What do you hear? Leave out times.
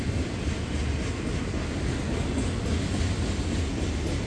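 Freight train's autorack cars rolling past close by, a steady low rumble of steel wheels on rail.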